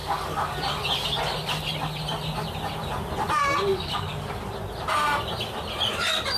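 Ten-day-old free-range chicks peeping continuously in a brooder box while being caught by hand, with a few louder, falling cheeps standing out about halfway through and near the end.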